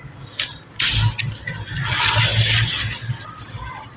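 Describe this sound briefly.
Scissors snipping through bitter gourd stems: several short, sharp snips.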